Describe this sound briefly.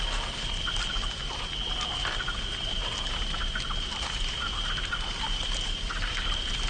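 Night swamp ambience: a steady high cricket trill throughout, with scattered short animal calls and small clicks and drips of water over it.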